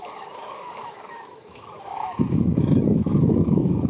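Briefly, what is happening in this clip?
A large flock of sandhill cranes calling: many overlapping rolling, trumpeting calls.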